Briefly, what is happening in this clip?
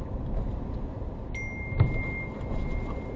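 Ford Ranger Raptor pickup driving slowly on a rough dirt road, heard from inside the cabin: a steady low engine and road rumble with occasional sharp knocks and rattles over bumps.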